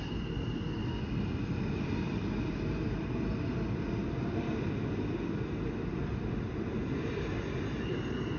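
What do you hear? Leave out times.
R160 New York subway train pulling out of the station and running off into the tunnel.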